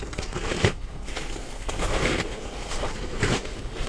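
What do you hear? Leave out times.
Close-miked biting and chewing of frozen ice blocks dusted with green powdery frost.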